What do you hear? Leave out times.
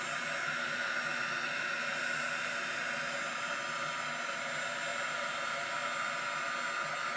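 Hand-held hair dryer running steadily, blowing air across wet acrylic paint on a canvas to spread it and open up cells.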